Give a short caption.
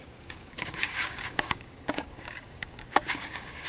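Handling noise from a handheld camcorder being turned around: irregular rustles, scrapes and sharp clicks.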